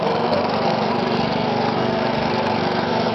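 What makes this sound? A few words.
lawn mower engine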